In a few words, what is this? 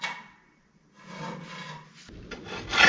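hand saw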